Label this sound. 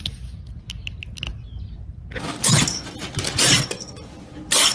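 cat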